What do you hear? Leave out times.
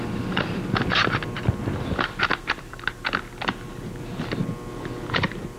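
Quick-grip bar clamp clicking as its trigger is squeezed stroke by stroke, pressing a pen's point fitting into the wooden barrel until it bottoms out: a string of irregular sharp clicks.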